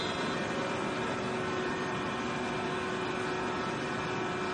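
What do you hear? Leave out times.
QKF1600 bead-ring cutting machine for large tyres running: a steady motor hum with several constant tones.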